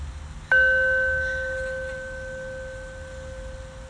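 Small metal singing bowl held on the palm, struck once with a wooden striker about a second in. It rings with a steady low tone and a clear higher overtone, both slowly fading.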